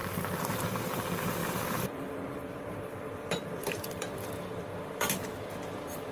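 A ladle clinking against the pot and a ceramic bowl as soup is served out: a few sharp clinks, one about three and a half seconds in and two close together about five seconds in. Soup simmers in the pot for the first two seconds.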